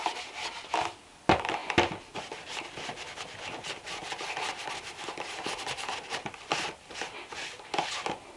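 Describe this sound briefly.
Stiff shoe brush scrubbing over a leather shoe in rapid back-and-forth strokes.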